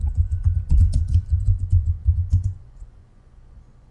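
Computer keyboard being typed on: a quick run of keystrokes that stops about three seconds in.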